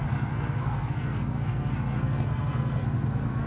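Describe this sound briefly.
Steady road-traffic rumble from a nearby highway.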